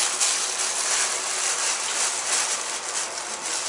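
Food sizzling in a frying pan on the stove, a steady crackling hiss.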